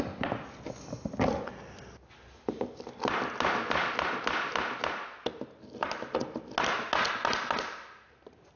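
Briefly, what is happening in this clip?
Quick-release bar clamps being loosened and taken off a glued oak lamination: clicks of the release triggers and sharp clacks and knocks as the clamps and jaws hit the wooden jig and bench.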